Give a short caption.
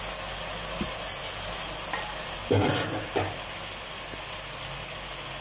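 Onions and tomatoes sizzling in oil in a clay pot as they are sautéed down to a pulp, a steady hiss.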